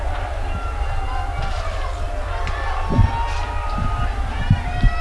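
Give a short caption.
Scattered shouts and talk from lacrosse players and sideline spectators after a goal, over a steady low hum.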